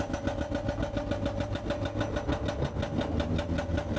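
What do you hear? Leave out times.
Diesel engines of hydraulic excavators running under load while they work bridge rubble.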